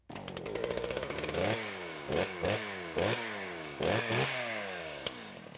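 Two-stroke chainsaw engine starting abruptly about half a second in and revved hard in a series of sharp throttle blips, its pitch sliding down after each blip, then fading near the end.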